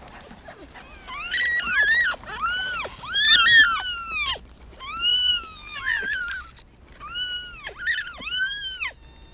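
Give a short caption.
Two-week-old Siamese kittens mewing.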